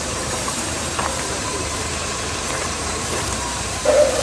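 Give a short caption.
Steady noisy din of band-saw resaw machines running as planks are sawn.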